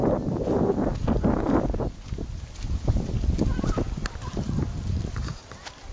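Footsteps on a dirt path, a few steps a second, with wind rumbling on the microphone; the rumble eases near the end.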